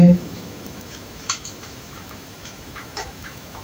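A man's word ends, then a handful of faint, scattered clicks sound in a quiet room, the clearest about one and a half seconds in and again near three seconds.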